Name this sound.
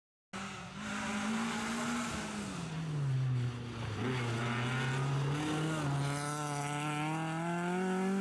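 car engine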